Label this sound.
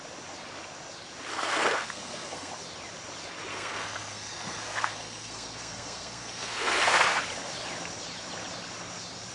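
waves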